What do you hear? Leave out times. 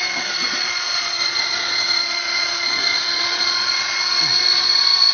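Electric rotary car polisher running at a steady speed with a high motor whine, its pad buffing a car's painted panel.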